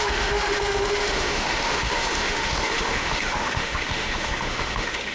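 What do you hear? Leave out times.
Bone broth being poured from the stockpot through a strainer, a steady gushing splash of liquid.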